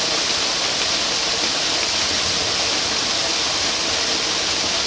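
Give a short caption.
Steady, even rushing noise like running or falling water, unchanging throughout.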